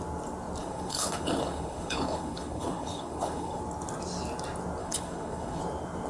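Close-miked eating by hand: chewing and mouth sounds with scattered sharp clicks, the loudest a crisp click about a second in, over a steady low hum.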